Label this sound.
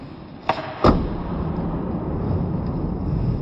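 skateboard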